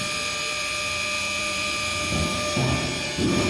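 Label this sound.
hydraulic pump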